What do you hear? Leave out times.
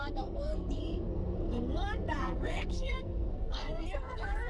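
Voices talking inside a moving car's cabin, over the steady drone of the engine and road.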